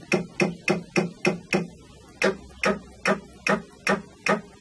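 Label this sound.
embroidery machine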